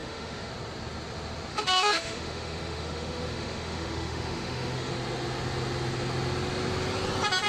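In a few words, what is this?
truck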